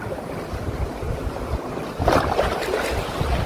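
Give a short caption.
Sea waves washing in over a rocky shore.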